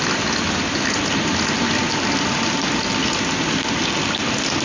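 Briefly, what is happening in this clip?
Hot sukku malli coffee (dry ginger and coriander drink) being strained and poured in a thin stream into a glass tumbler, a steady splashing fill, with a few sharp clicks.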